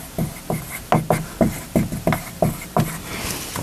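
Dry-erase marker writing on a whiteboard: a run of short strokes, about three a second.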